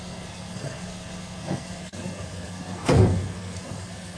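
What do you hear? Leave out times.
Taxi cab engine idling steadily, heard from inside the cab.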